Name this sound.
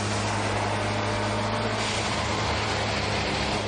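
tamping machine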